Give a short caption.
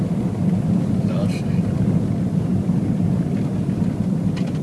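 Steady road and engine noise of a moving car heard from inside the cabin, a low even rumble.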